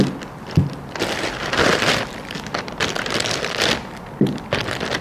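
Crinkling and rustling of disposable supplies being handled and crumpled, with a few light knocks.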